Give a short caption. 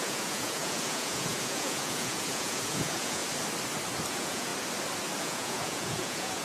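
Steady rushing hiss of falling water from the Bigar waterfall, even and unbroken throughout.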